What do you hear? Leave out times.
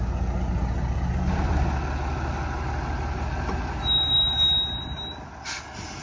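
Heavy truck's diesel engine running steadily.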